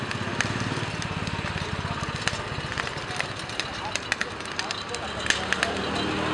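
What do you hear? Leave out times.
Busy roadside ambience of indistinct voices and passing traffic, with crackling and popping from corn cobs roasting over a charcoal brazier.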